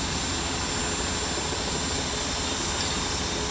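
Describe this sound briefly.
Fire engine's pump running steadily to supply a charged hose line: a constant loud roar with a faint high whine over it.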